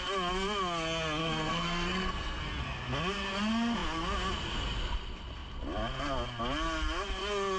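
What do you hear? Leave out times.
Motocross bike engine revving hard and dropping back over and over as the rider accelerates, shifts and brakes around a dirt track, with wind rumbling on the microphone.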